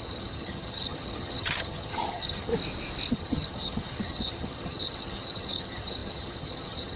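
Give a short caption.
A steady, unbroken high-pitched insect chorus, as at dusk in the bush.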